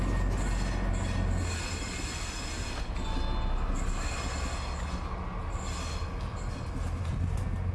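Train moving slowly over the tracks, steel wheels squealing against the rails in high ringing tones that come and go over a steady low rumble.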